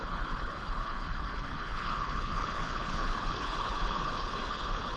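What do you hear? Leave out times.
Sea water washing and sloshing at the shore, in three takes, each cut off abruptly.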